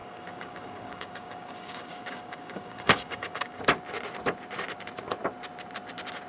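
Sheet of loose-leaf paper rustling and crackling as a cat moves against it: a run of sharp crackles starting about two and a half seconds in, the two loudest a second apart, thinning out over the next few seconds.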